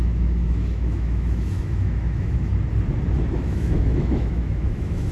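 Bombardier Toronto Rocket subway train heard from inside the car as it pulls away from a station. A steady low hum gives way about two seconds in to a rougher, uneven rumble as the car gets moving.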